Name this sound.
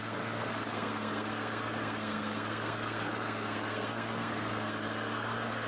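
tractor engine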